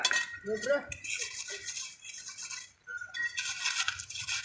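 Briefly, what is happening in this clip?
A wad of dry grass scrubbing a perforated metal skimmer: faint scratchy rubbing with light clinks of metal.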